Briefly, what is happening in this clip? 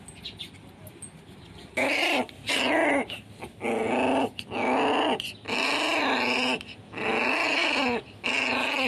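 Pitbull puppy yapping and growling while the adult dog mouths it.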